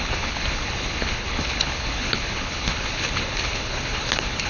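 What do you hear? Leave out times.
Steady rain falling on an open umbrella and the wet foliage around it, a soft even hiss.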